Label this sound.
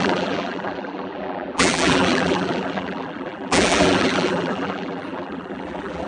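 rifle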